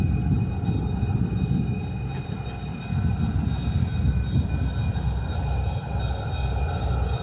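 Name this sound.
diesel locomotive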